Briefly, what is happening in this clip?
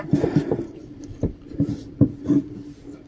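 Hands rubbing and smoothing stiff printed cross-stitch fabric stretched on a wooden scroll frame. The fabric rustles faintly, with a few light knocks against the wooden frame.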